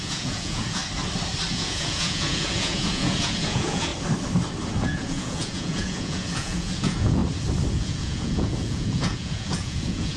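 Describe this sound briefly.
Bulleid West Country class steam locomotive 34092 City of Wells hauling a train, heard from a coach window: a steady hiss of exhaust and steam over the rumble of the coaches, with wheels clicking over rail joints now and then.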